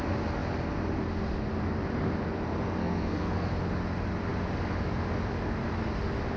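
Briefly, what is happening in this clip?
Linhai 500 ATV's single-cylinder four-stroke engine running at a steady cruising speed on the road, its note holding nearly level, under a steady rush of wind and road noise.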